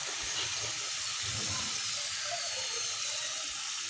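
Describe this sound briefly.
Soft, steady sizzle of French fries in hot oil in a metal karahi as they are lifted out with a perforated metal skimmer, the fries done and golden.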